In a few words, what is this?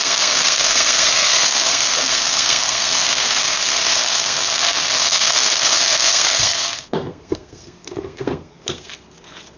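frying pan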